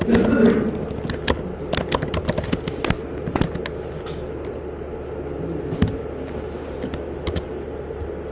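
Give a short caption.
Typing on a computer keyboard: irregular keystrokes.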